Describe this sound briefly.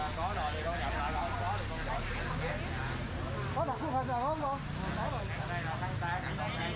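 People talking in Vietnamese over a steady low rumble of street traffic.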